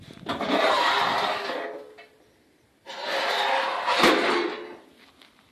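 A hand rubbing across rusted sheet metal on an old wrecked truck: two long scraping strokes, the second with a sharp click partway through.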